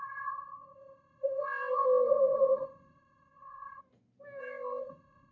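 Kitten meowing three times: a faint short meow, then a long, loud meow of about a second and a half, then a shorter meow near the end, each sliding slightly down in pitch as it ends.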